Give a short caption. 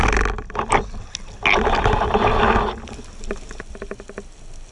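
Underwater water noise.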